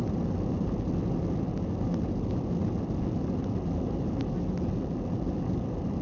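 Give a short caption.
Airbus A320-200 jet engines and airflow heard from inside the cabin during the takeoff roll.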